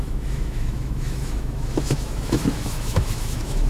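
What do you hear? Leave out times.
Cabin noise of a BMW 318i (G20) on the move: a steady low engine and road hum with a few light clicks.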